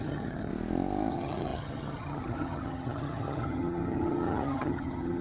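Motorcycle engine accelerating up through the gears. Its pitch climbs, then drops at each of two gear changes, and climbs again near the end.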